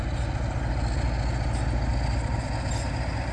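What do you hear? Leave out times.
Class 47 diesel locomotive's Sulzer engine running with a steady, heavy low rumble as the locomotive pulls its coaches slowly past.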